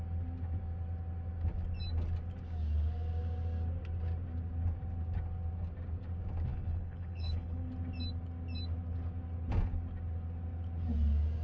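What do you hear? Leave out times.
Komatsu 931.1 forest harvester running under load, its diesel engine humming steadily under a constant whine, while the harvester head works big spruce trees. There are a few sharp knocks and some short high chirps.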